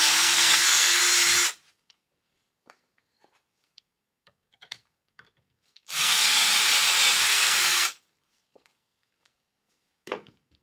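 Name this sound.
drill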